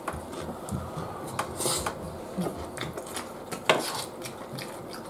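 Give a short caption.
Eating sounds: forks clicking and scraping on a metal baking tray of oven-baked nachos, with tortilla chips being picked up, bitten and chewed, in scattered sharp clicks at irregular intervals.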